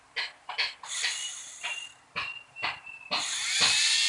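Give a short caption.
Small brushed DC motor with a plastic pulley on its shaft, its bare wire leads tapped on and off: a string of sharp clicks with short whirring spurts.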